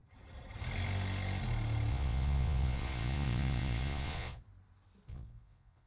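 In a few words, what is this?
cordless power tool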